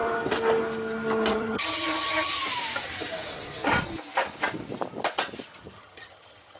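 A power tool's motor hums steadily, then changes and winds down with a falling pitch. Several sharp knocks of wood follow, and then it goes quieter.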